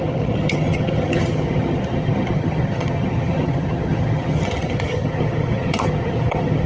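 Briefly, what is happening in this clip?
Sharp plastic clicks and snaps as DDR4 RAM sticks are pressed into motherboard memory slots and the slot latches click shut. There are about eight clicks scattered through.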